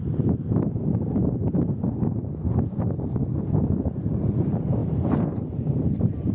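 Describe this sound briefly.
Wind buffeting the microphone, a steady rough rumble with crackle.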